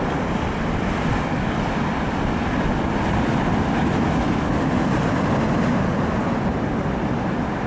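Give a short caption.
Sea waves breaking and washing over shoreline rocks.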